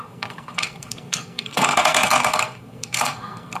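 Makeup pencils clicking and rattling against a clear acrylic organizer as they are handled and set back: scattered light clicks, a dense clatter about two seconds in, and a few more clicks after three seconds.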